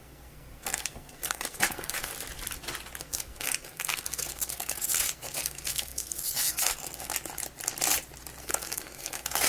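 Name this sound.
card wrapper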